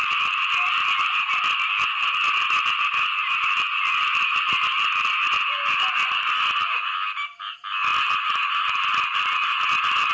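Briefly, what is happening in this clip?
A chorus of khiat i-mo frogs giving their mating calls after rain: a dense, continuous rapid pulsing that dips briefly a few times.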